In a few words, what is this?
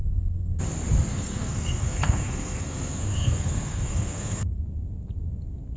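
insects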